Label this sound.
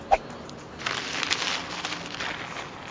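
rustling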